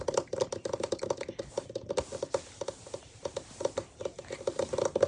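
Fingers tapping close to the microphone as an ASMR trigger: quick, uneven taps, several a second, without a break.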